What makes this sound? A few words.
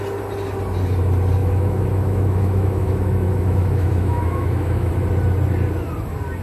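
engine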